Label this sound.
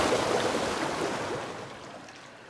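water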